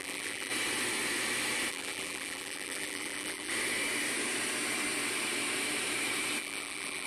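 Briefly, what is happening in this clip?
Loud, steady running of an Oster Duralast Classic countertop blender, puréeing cucumber, pineapple and aloe vera drink into a smooth, frothy juice.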